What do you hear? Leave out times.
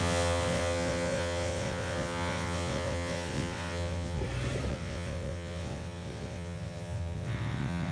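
Off-road 4x4s, Nissan Patrols and a Land Rover Defender, drive past one after another on a dirt track, engines running. The engine note rises as the first one pulls away.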